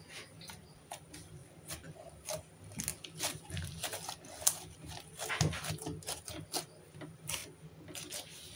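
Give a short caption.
Pink slime being squeezed and kneaded by hand, giving faint, irregular sticky clicks and small pops.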